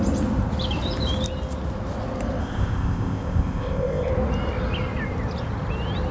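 Outdoor ambience: a steady low rumble with scattered short chirps from small birds and a faint steady hum.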